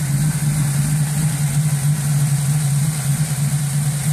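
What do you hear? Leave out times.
Radically cammed Chevrolet 350 small-block V8, bored to 377, idling steadily at a loud, even level with no revving.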